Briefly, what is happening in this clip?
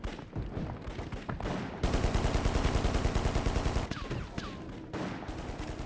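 Battle gunfire: scattered single shots.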